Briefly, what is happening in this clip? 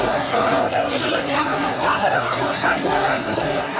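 Crowd chatter: many people talking at once in a packed room, with no single voice standing out.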